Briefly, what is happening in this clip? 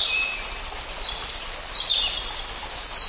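Small birds chirping and singing in many short, high phrases over a steady background hiss of outdoor ambience.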